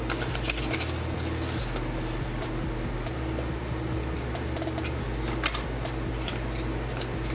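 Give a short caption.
Paper and thin cardboard rustling, with scattered light clicks, as the documentation folder from an iPad box is opened and its leaflets are handled. A steady low hum runs underneath.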